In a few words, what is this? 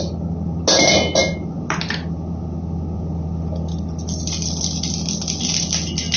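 sizzling oil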